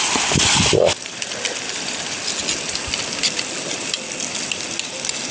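Spice paste with ginger, bay leaves and lime leaves sizzling as it is stir-fried in hot oil, with stirring strokes in the pan. About a second in, the sizzle drops off suddenly to a faint crackle with scattered ticks.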